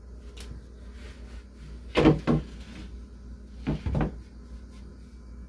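Wooden latch bar and refrigerator door knocking against each other, in two short double knocks about two seconds apart.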